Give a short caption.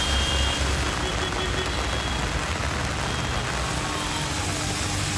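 Steady rain and traffic on a wet road: a hiss of rain and tyres over the low rumble of passing car engines.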